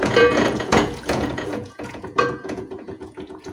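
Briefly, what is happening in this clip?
Wooden spatula stirring green peas into a wet tomato masala in a metal pot: scraping and knocking against the pot with wet squelching. It comes in spells.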